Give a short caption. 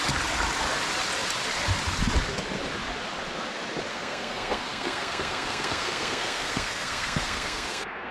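Steady rush of cascading water from a mountain stream and waterfall.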